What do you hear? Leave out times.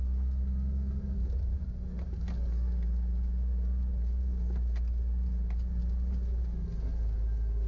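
Jeep 4x4 driven slowly over a dirt trail, heard from inside the cab: a steady low engine hum with scattered clicks and rattles over the bumps.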